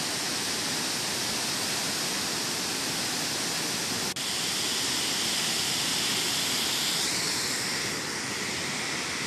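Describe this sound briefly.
Steady roar of Dunhinda Falls, the water plunging into its pool.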